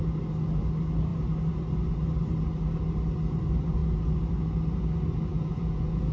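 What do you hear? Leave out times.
Airbus A320-216 cabin noise while taxiing, heard from inside the cabin over the wing: the CFM56 engines running steadily at taxi power as an even low hum, with a rumble from the wheels rolling along the taxiway.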